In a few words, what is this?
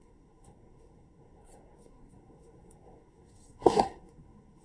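safety razor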